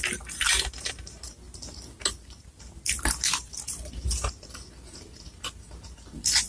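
Close-miked eating sounds: chewing and wet mouth noises in short irregular bursts, then sipping from a plastic mug near the end.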